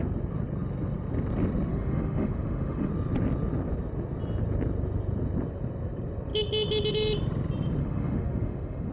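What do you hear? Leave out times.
A motorcycle riding slowly, its engine running steadily with road noise.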